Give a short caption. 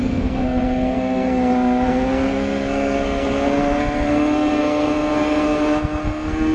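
Sport motorcycle engine heard on board at track speed.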